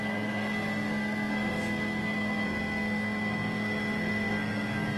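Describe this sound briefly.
Aircraft engine running steadily, heard from inside the cabin.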